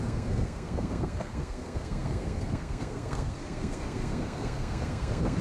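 Wind buffeting the microphone over the steady low rumble of a moving train, with a few faint clicks.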